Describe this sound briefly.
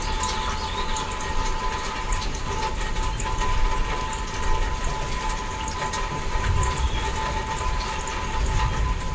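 Steady rain falling during a summer thunderstorm, with many small drop ticks and a few low rumbles.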